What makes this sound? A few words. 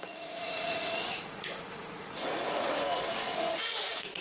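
wood block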